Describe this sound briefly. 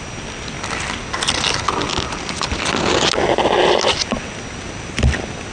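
Grass blades and dry leaves rustling and scraping against an action camera strapped to a box turtle's shell as it walks through undergrowth. The rustling comes in irregular bursts.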